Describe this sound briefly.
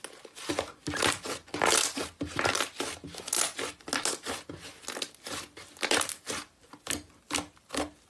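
Thick, opaque slime being squeezed, poked and stretched by hand, making sharp pops.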